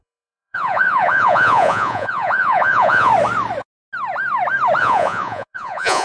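Police siren in a fast yelp, its pitch sweeping up and down two to three times a second, starting about a second in and cutting off briefly twice. A louder noisy burst joins it near the end.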